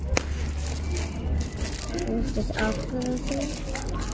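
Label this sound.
voices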